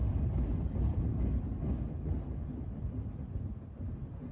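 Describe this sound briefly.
Freight train of autorack cars rolling past, its wheels running on the rails with a heavy low rumble that fades as the last car goes by and draws away.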